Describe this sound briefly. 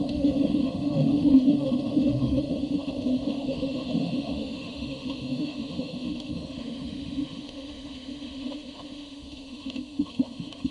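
Underwater ambience picked up by a camera in its housing: a steady, muffled rush of water.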